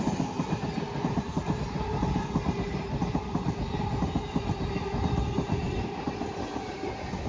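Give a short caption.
An ICF MEMU electric multiple-unit train passing close at speed: a steady rumble and rapid clatter of wheels over rail joints.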